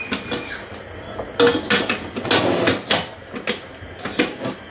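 A utensil knocking and scraping against a stainless steel cooking pot, a string of irregular clinks with the loudest in the middle, some ringing briefly, as cooked meat and chickpeas are lifted out of the soup broth.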